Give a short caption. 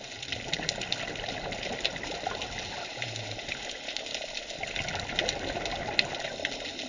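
Scuba breathing through a regulator underwater.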